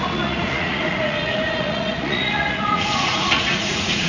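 Steady roar of a gas burner under a large iron wok. About three seconds in, a loud sizzle starts as the stir-fry is worked, with a metal spatula clinking against the wok.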